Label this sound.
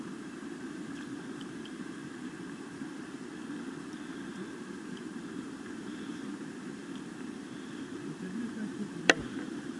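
ambient noise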